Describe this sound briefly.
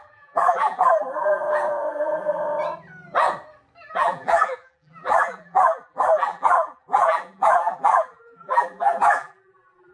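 Miniature Australian Shepherd puppy barking and howling over and over.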